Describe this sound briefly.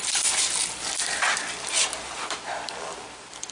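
Snack packet wrapper crinkling and rustling as it is handled.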